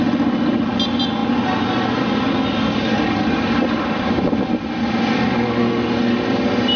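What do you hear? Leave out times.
A steady stream of motorcycles riding past at parade pace, many engines running together into one continuous loud sound without a break.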